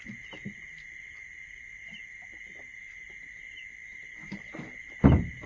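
Night insect chorus: a steady, high-pitched trilling of crickets with faint scattered ticks, and a single thump about four and a half seconds in.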